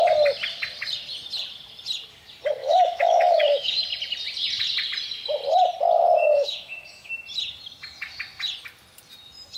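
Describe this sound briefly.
Birds calling.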